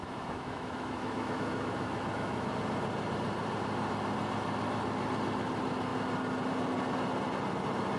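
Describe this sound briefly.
Himsen Hyundai four-stroke marine diesel engine driving a ship's generator, running steadily with an even mechanical drone.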